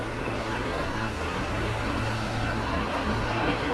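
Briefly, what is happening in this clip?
A steady low engine hum under a wash of outdoor noise, with voices in the background and a few sharp clicks.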